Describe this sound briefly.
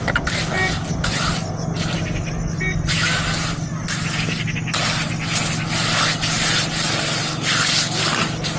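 Irregular scraping and knocking strokes, as of hand work with tools or materials, over a low steady hum.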